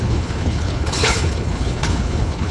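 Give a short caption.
Street traffic rumbling steadily.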